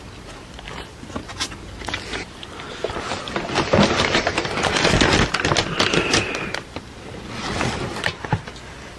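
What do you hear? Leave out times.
A paper fast-food bag crinkles and rustles as it is handled and opened.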